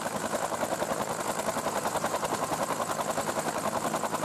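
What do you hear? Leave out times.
Bell UH-1 Huey helicopter running on the ground.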